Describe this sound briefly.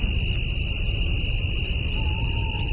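A steady chorus of insects trilling, several high continuous tones layered with a rapidly pulsing chirp.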